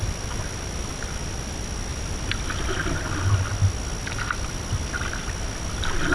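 Kayak paddle strokes: the blade dipping and splashing in the water a few times, faintly.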